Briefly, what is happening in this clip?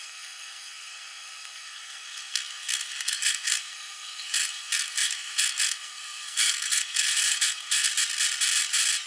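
Atlas 618 lathe taking a slow facing cut across the back of a four-jaw chuck: the tool bit cutting the spinning metal with a high-pitched scratchy hiss full of irregular sharp ticks.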